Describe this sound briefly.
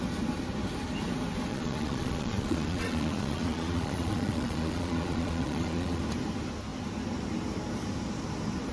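Steady street traffic noise.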